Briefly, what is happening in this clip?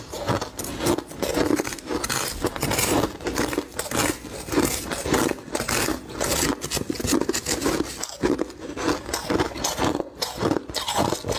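A person biting and chewing mouthfuls of crushed ice close to the microphone, in rapid, steady crunches.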